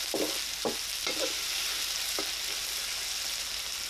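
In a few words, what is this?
stir-frying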